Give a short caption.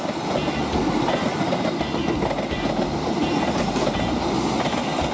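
Economy-class passenger coaches rolling past close by, a steady loud rumble with the wheels clattering over the rail joints.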